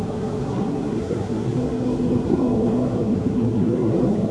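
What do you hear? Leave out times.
Jet engines of a formation of display jets flying overhead.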